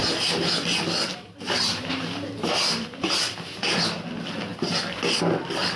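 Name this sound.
spatula scraping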